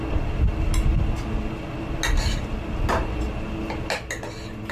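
Spoon clinking and scraping against a small ceramic bowl and dishes, several sharp separate clinks over a few seconds.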